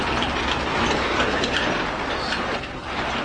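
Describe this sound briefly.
Earthquake shaking: a steady low rumble under dense, continuous rattling and clattering.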